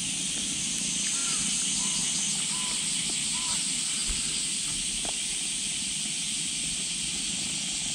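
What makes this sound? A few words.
kitten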